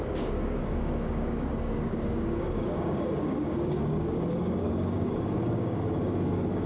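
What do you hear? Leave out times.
Interior of a 2015 Nova Bus LFS city bus under way: steady engine, drivetrain and road noise, with a whine that rises and falls as the bus speeds up and slows, and a few sharp rattles and clicks from the body.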